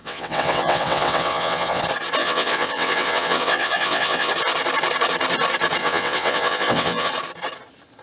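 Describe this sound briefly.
Stiff brush scrubbing rusty knife blades and parts in soda slurry in a metal sink: fast back-and-forth scraping strokes.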